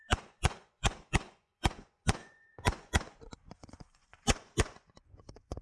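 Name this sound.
pistol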